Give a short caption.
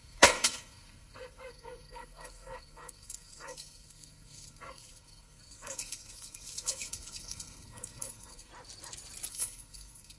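A dog barking intermittently, in short scattered barks, under a steady faint high pulsing tone.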